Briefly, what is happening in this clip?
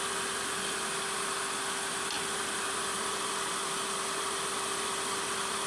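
Wood lathe running steadily with a constant hum. Three short clicks.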